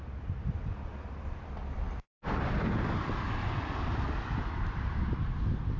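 Wind buffeting the microphone with a steady low rumble, and a car passing on the road after the sound drops out for a moment about one and a half seconds in.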